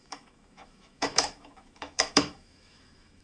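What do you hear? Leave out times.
Sharp, irregular clicks and knocks from the controls of a Frister & Rossmann 202 electric sewing machine being handled and turned.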